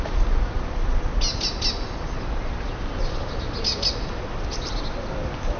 Soundscapes > Nature
20250312 Collserola Birds Quiet Calm
Birds, Calm, Collserola, Quiet